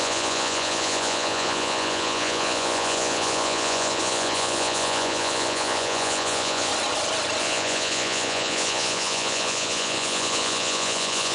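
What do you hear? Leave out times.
Air compressor running steadily, with the continuous hiss of a gravity-feed spray gun spraying paint.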